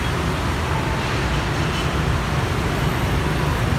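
Dense street traffic, mostly motor scooters and motorbikes with some cars, passing in a steady, continuous rumble.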